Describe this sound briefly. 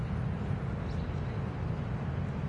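Steady city street noise: a constant low rumble of traffic with a murmur of passers-by, and a few brief, faint high-pitched whistling tones.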